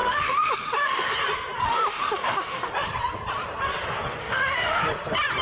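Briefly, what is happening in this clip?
People laughing and snickering in quick short bursts.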